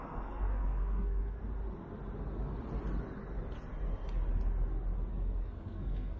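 Street traffic noise with wind rumbling on the microphone, the rumble coming and going in gusts.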